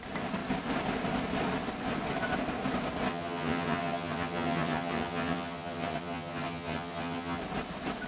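Gravity-feed spray gun spraying paint, a steady hiss of compressed air atomising the paint onto a plastic panel.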